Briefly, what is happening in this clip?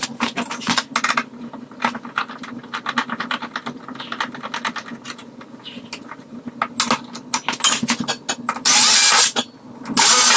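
Scattered small clicks and metal clinks of bolts, nuts and the plastic fender being handled and fitted.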